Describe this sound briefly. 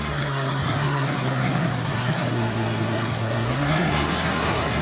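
John Deere 6170R tractor's six-cylinder diesel running steadily at about 1500 rpm under ploughing load, pulling a five-furrow plough through the soil.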